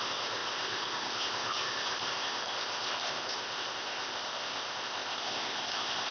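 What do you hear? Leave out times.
Spiced masala steadily sizzling and bubbling in a non-stick frying pan as raw chicken pieces are added. Scattered knocks come from the chicken and a metal spatula hitting the pan.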